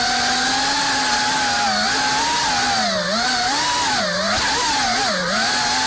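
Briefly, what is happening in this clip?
FPV racing quadcopter's electric motors and propellers buzzing loudly and steadily.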